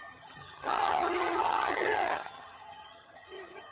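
Hundreds of students shouting the same four-syllable Chinese obscenity together as a crowd chant. It swells loudest from about a second in and eases off after three seconds.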